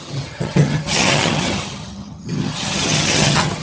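Close breathing and rustling from the person holding the camera, with one sharp knock about half a second in.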